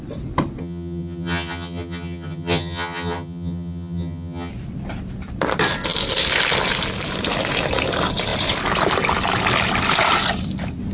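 Water poured in a stream into a rice cooker's metal inner pot, splashing onto a vacuum-sealed plastic bag of chicken breast and a cloth, starting suddenly about five and a half seconds in and lasting about five seconds. Before it, faint rustling and clicks as the cloth is tucked into the pot.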